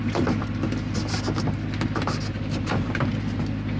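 Round plastic screw cap on a plastic water tank's port being turned shut by hand: a few light clicks and knocks, over a steady low hum.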